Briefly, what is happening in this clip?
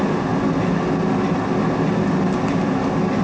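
Steady whirring hum of a running fan.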